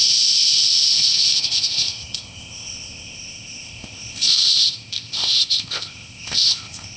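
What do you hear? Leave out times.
A cicada on the ground giving harsh bursts of buzzing as it is pestered: several short buzzes.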